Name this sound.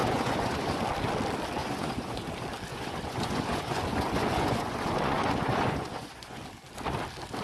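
wind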